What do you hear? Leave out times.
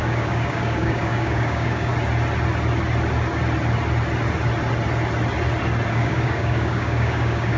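Steady low electric motor hum.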